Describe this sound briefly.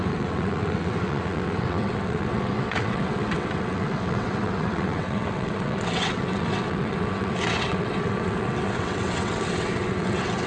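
Bitelli BB650 asphalt paver's diesel engine running steadily at close range.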